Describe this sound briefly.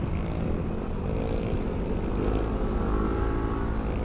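Motorcycle engine running under way, with heavy wind rush on the helmet-mounted microphone. The engine pitch rises and falls a few times as the throttle is worked.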